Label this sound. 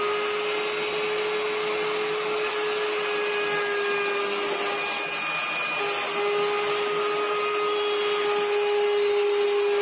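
woodworking machine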